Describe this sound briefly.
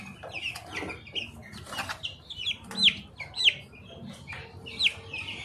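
14-day-old chicks peeping loudly in a quick run of short, high, falling cheeps.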